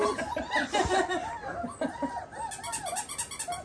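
A person laughing: a run of short notes rising and falling in pitch for about three seconds, dying away near the end.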